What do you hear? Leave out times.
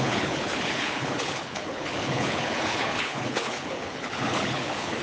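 Factory can-making machinery running on an 18-litre square can body line: sheet-metal feeding and forming mechanisms clattering and clanking over a steady mechanical din.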